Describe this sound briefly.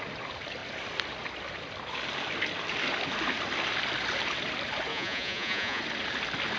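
Water pouring and splashing steadily onto the pool surface from the outlet of a kayak's customized high-output Freedom 500 electric bilge pump, pumping out the flooded cockpit after a roll.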